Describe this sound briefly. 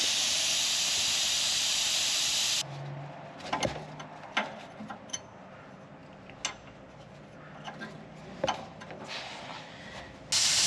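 Compressed-air vacuum brake bleeder hissing steadily on a brake caliper's bleeder screw, pulling brake fluid and air bubbles out through the line.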